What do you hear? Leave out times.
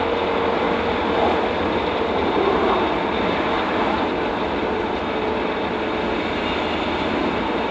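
Freshly rebuilt rear differential of a 1997 Ford Ranger whirring with a whine as the truck decelerates in fourth gear, heard inside the cab over steady road and drivetrain noise; the whine holds steady.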